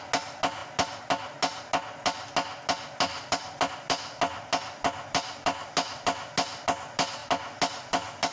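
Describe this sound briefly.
Hammers striking red-hot bearing steel on an anvil while forging a machete blade.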